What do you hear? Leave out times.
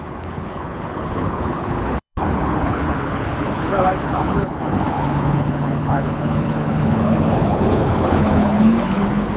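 Street traffic.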